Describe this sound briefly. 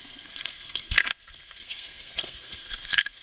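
Footsteps squelching on a wet, muddy trail.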